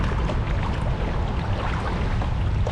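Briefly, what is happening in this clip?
Epic Mid Twist kayak paddle blades dipping and splashing in choppy water, with water slapping the kayak's hull, over a steady low rumble of wind on the microphone.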